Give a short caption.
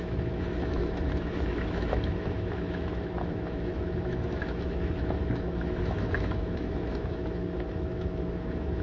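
Heavy rain falling steadily, with scattered sharp drop clicks, heard from behind a window, over a steady low hum.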